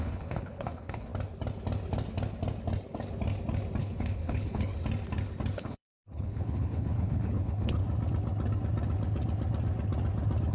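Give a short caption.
2005 Big Dog Ridgeback's S&S 117 V-twin, cammed and fitted with a chrome dual SuperTrap exhaust, idling with a fast, even pulsing beat.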